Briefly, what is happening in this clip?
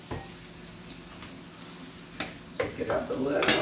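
Onions and ground beef frying in a skillet: a steady faint sizzle.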